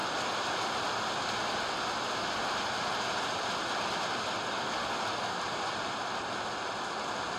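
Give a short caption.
Heavy rain pouring down in a thunderstorm, a loud, steady, even hiss.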